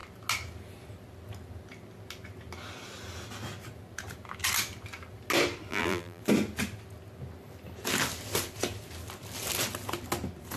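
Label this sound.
shrink wrap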